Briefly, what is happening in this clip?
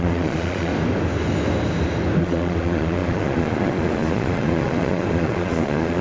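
Berlin U-Bahn series D57 ('Dora') train running on the rails: a steady, loud rumble of wheels on track.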